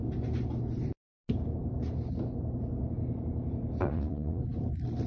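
Steady low hum of kitchen room noise with a few faint light knocks, broken by a short moment of silence about a second in.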